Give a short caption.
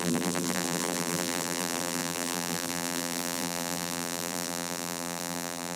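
Sea surf breaking and washing back over a shingle beach of rounded pebbles, the backwash rolling the stones. The noise swells and eases with each wave.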